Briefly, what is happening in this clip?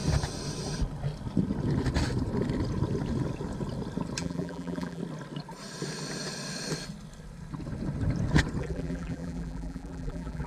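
Underwater sound of a scuba diver breathing through a regulator.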